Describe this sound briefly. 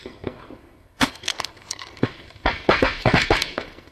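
Paintball markers firing.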